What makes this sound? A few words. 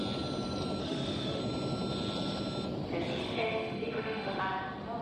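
alarm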